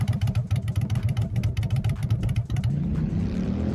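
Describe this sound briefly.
Honda Shadow VLX's V-twin engine revving close up in rapid, sharp exhaust pulses.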